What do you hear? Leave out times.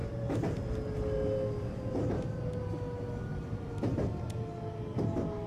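IR Ishikawa Railway 521-series electric train slowing into a station: the electric motors' whine falls steadily in pitch over the rumble of the wheels on the rails.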